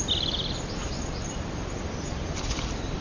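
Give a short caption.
Steady hiss and ambient noise from a camera trap's built-in microphone, with scattered short, high chirping calls.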